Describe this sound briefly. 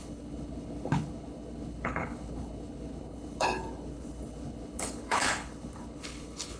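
Sparse, irregular knocks and clatters of kitchen utensils: a knife on a plastic cutting board and a wooden spatula knocking against a glass mixing bowl. There are about ten separate knocks.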